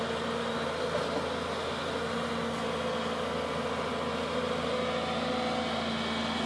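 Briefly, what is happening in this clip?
Volvo EC160BLC crawler excavator's diesel engine running steadily while the machine works.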